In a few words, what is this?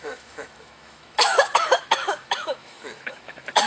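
cough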